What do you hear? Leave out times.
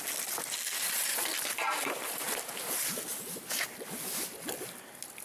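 Mud-caked bicycle, just pulled from the canal with a fishing magnet, dragged and handled on a stone quay: irregular scraping, rattling and wet squelching of metal and mud.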